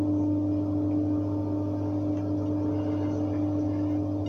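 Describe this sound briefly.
A steady hum with one constant droning tone, unchanging throughout.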